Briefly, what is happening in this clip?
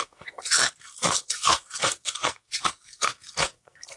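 Hard, clear ice cubes crunched and chewed between the teeth.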